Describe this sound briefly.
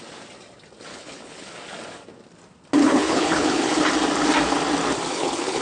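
Kitchen tap running hard into a plastic bucket in a steel sink.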